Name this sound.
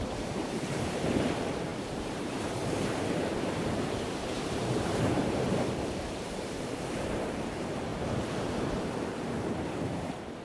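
wind and waves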